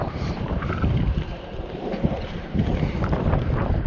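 Gusty wind buffeting the microphone: an uneven low rumble that eases briefly around the middle and picks up again toward the end.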